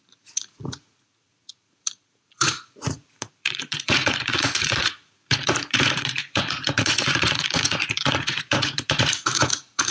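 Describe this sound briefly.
Computer keyboard typing.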